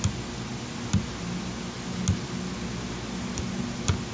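Fingertips tapping the touchscreen of a Kenwood video head unit: about five faint, sharp taps at uneven intervals, over a faint steady hum.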